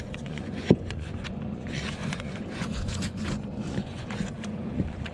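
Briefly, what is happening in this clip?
Scattered knocks, taps and scrapes on the plastic deck of a fishing kayak over a steady hiss of outdoor wind and water noise.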